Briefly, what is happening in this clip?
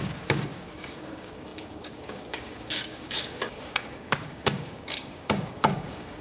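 Metal spanner clicking and clinking on the bolts of a car's front brake caliper as they are tightened.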